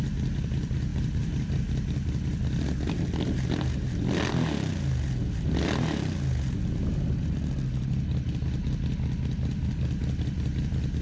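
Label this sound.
ATV engine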